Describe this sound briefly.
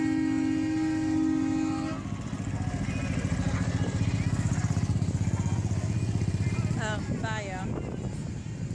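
Parade vehicles rolling slowly past with engines running.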